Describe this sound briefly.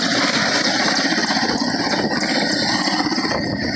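Mi-17 military transport helicopters running, with a fast, steady rotor beat over turbine roar and a thin high whine.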